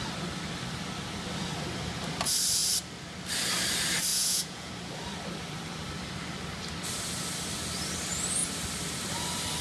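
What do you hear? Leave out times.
Industrial plastics-processing machinery running steadily with a low hum.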